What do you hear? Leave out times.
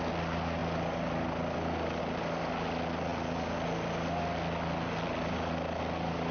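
Bell 407 helicopter running loud and steady: a single turboshaft engine's thin high whine over the steady throb of its four-blade main rotor.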